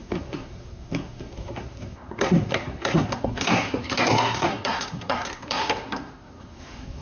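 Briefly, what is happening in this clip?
Ratchet wrench clicking in three runs of rapid strokes, backing out a fine-threaded bolt on the brake booster at the firewall.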